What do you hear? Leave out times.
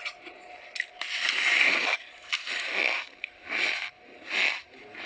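Freezer frost bitten and chewed close to a microphone: a run of soft, grainy crunches.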